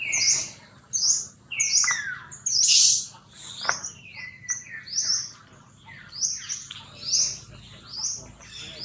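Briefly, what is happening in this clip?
Small birds chirping rapidly and over and over, many short falling chirps.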